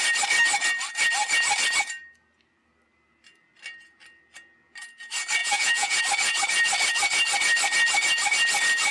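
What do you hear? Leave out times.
Hacksaw blade sawing through a padlock's case-hardened steel shackle in steady back-and-forth strokes, a metallic rasp with a ringing edge.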